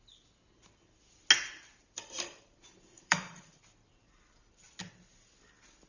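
Small stainless steel ice cream moulds being handled on a wooden chopping board: four sharp knocks and clinks spread over a few seconds, the first the loudest.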